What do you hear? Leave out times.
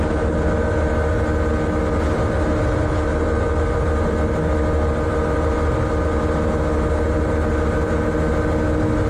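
Gyroplane engine and propeller running at a steady cruise power in flight, mixed with a rush of air noise, with no change in pitch or level.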